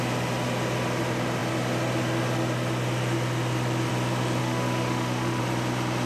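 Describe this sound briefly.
Oliver 1850 tractor's engine running steadily at a constant speed.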